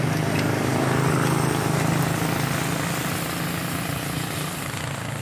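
Small motor scooter engine running close by as it pulls in and slows, a steady low hum that is loudest about a second in and then gradually fades.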